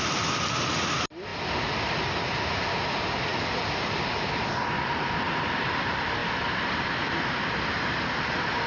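Flash flood water rushing: a muddy torrent running as a steady, dense, loud noise, with a brief break about half a second in where the footage cuts.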